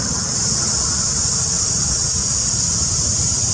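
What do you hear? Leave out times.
Steady background noise: a constant high-pitched hiss over a low rumble, with no distinct events.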